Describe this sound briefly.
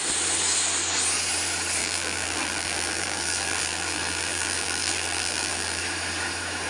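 Borewell drilling rig running steadily: a constant low engine hum under a loud rushing mechanical noise.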